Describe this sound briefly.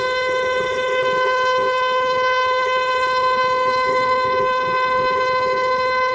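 Federal Signal Eclipse 8 outdoor warning siren sounding its full alert: one loud, steady tone held without rising or falling.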